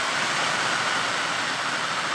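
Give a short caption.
Blowtorch flame burning with a steady hissing rush, played on copper until the metal melts.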